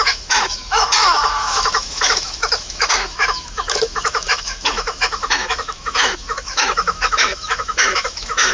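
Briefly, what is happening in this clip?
Fowl clucking.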